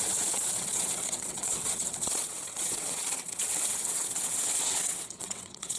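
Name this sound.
plastic bag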